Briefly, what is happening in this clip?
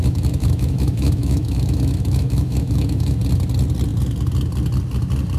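Holden VY HSV's LS1 5.7-litre V8 with a 'Turbo Killer' camshaft, idling loud with an uneven, pulsing lope.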